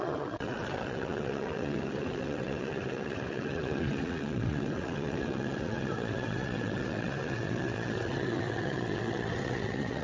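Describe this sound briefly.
Motorcycle engines running at road speed, heard from a moving motorcycle, with a steady low hum.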